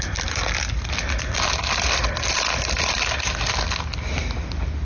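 Plastic blister packaging of a Pokémon trading-card pack crinkling and crackling as it is handled: a run of small, quick crackles that dies away about four seconds in.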